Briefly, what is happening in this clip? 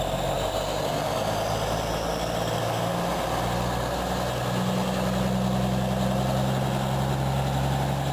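Diesel engine of a 1989 Spartan/Simon/LTI 100 ft aerial ladder fire truck pulling away and driving past. The engine note steps up and down several times as it pulls off and gathers speed.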